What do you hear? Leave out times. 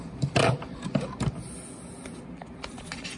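Handling noise from a plastic smoke detector head and the camera being moved.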